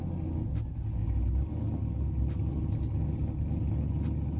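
Chevrolet Silverado's 5.3-litre V8 idling just after a cold start. It runs through 1 7/8-inch long-tube headers, a 3-inch X-pipe true dual exhaust and two Flowmaster FX mufflers, giving a steady, deep, kind of loud exhaust rumble.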